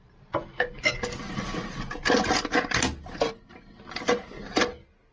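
Plastic clicks and scraping from a Fluidmaster toilet fill valve being adjusted by hand, its height shaft turned and locked in place. A string of sharp clicks, with a short scraping slide about a second in.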